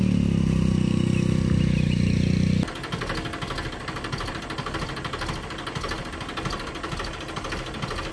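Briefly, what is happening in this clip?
Massey Ferguson tractor's diesel engine running steadily, heard close to the ground.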